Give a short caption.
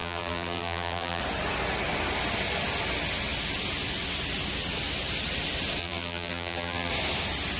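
Industrial shot-ball collection vacuum running steadily with a loud hissing noise as it sucks spilled steel shot off a concrete floor through a squeegee floor nozzle.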